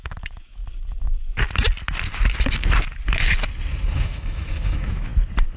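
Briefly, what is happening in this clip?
Wind rumbling on a helmet camera's microphone and a snowboard sliding and scraping over snow.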